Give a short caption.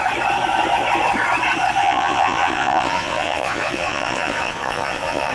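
Steam wand of a Farberware Dual Brew espresso and coffee maker frothing milk in a glass mug: steady hissing.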